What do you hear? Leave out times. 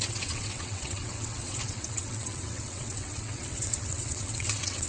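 Breaded bluefish pieces sizzling in hot frying oil, a steady hiss with faint crackles, over a steady low hum.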